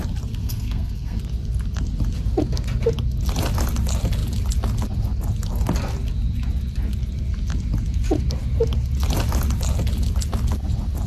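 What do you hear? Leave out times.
Rabbits chewing and rustling long grass leaves: a patter of small crunches and leaf rustles, with a sharp click now and then, over a low steady rumble.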